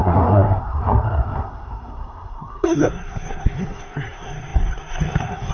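River water heard through a camera held underwater: muffled rushing and bubbling. About halfway through, the camera breaks the surface and the sound opens into the hiss of the flowing current and splashing around a swimming dog.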